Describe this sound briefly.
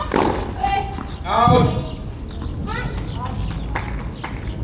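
Tennis rally.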